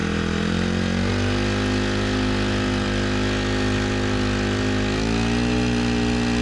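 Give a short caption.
Honda GX35 35cc four-stroke air-cooled engine on a kayak drive leg running steadily, heard right beside the engine.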